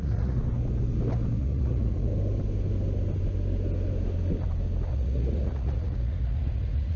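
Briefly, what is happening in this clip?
Motorcycle engine running at riding speed, with wind rushing over the microphone.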